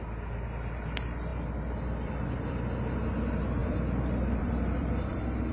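Motor vehicle running with a steady low engine rumble that grows gradually louder, and one short sharp click about a second in.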